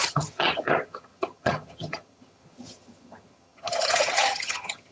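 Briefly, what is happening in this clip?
Upper Deck Ultimate hockey card box and its foil pack wrapper being torn open and crumpled by hand, in several bursts of rustling and tearing with short pauses between.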